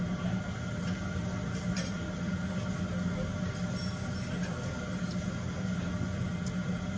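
Steady low mechanical drone with a constant hum, like a running fan or motor, and a few faint clicks about two and four seconds in.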